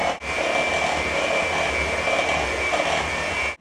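Handheld electric mixer beating flour into pumpkin bar batter on low speed: a steady motor whine with a short break just after the start. It switches off sharply near the end.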